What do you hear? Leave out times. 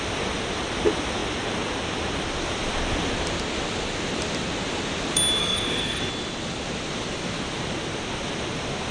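Waterfall heard up close: a steady, loud rush of falling water from a fast, strong flow.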